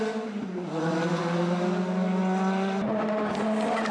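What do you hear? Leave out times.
Rally car engines revving hard, their pitch climbing and dropping back again and again through gear changes as the cars accelerate past, with tyre squeal from cars sliding. Several separate passes follow one another, the sound switching abruptly between them.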